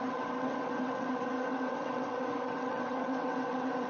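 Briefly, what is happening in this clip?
AEX18 tabletop pasta extruder running with its rotary cutter switched on, extruding and cutting pasta: a steady electric motor hum with several held tones that stays even throughout.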